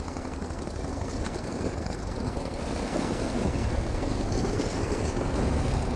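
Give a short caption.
Wind buffeting the microphone in a steady low rumble, over the wash of waves against rocks.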